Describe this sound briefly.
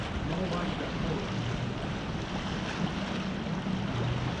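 Steady wind buffeting an action camera's microphone over the wash of ocean waves.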